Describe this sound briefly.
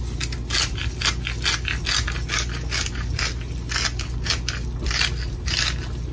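Hand-twisted pepper grinder cracking black peppercorns.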